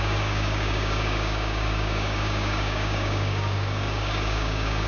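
Steady low mechanical drone of a machine running, holding an even pitch with a slight shift in tone about three seconds in.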